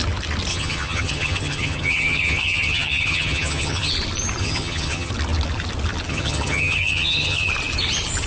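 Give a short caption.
Birds chirping in short scattered bursts of high chirps, over a steady low hum.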